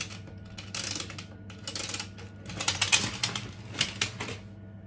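Short bursts of rapid mechanical clicking, about one burst a second, over a steady low hum.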